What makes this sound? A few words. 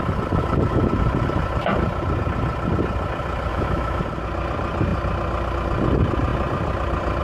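backhoe engine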